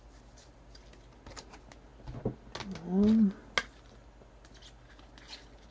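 Trading cards being handled and flipped through by hand, making scattered light clicks and rustles. About three seconds in comes a short hum from a man's voice that rises and falls in pitch, the loudest sound in the stretch.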